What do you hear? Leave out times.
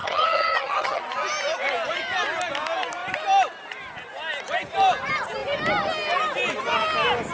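Many overlapping voices of players and spectators shouting and calling out around a youth soccer field, with no single speaker standing out.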